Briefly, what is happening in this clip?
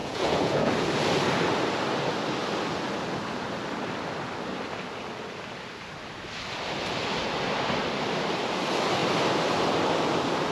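Small waves breaking and washing up a pebbly beach.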